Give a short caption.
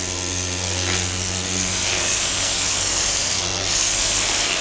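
Pressure washer running: a steady low motor hum under the hiss of the water jet spraying across a van roof.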